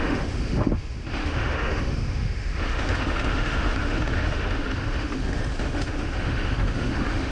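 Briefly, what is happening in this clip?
Mountain bike riding down a dirt bike-park trail, heard through a helmet- or bike-mounted GoPro.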